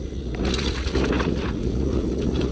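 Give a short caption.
Scott Gambler downhill mountain bike ridden fast over a rough natural trail: tyres rumbling over dirt, roots and stones, with the chain and frame rattling in frequent sharp clicks, over heavy wind rumble on the camera microphone.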